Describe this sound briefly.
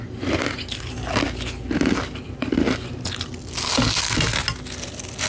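Close-miked crunching of carbonated ice pillows, crispy hollow frozen ice, being bitten and chewed. A long run of sharp crunches.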